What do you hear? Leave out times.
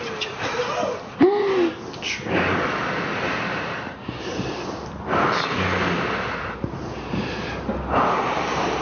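A woman breathing hard through painful deep tissue massage on her back.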